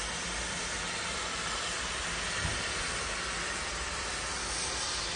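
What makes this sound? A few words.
steam locomotive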